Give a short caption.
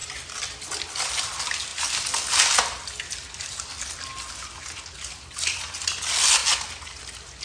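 Young wild boar pigs calling, with short noisy bursts several times over a steady low background hum, while they feed on chopped banana-tree stems.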